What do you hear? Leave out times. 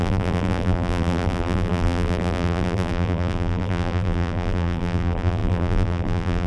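Steady wind noise on the microphone while riding at speed, with the running of motorcycles mixed in underneath.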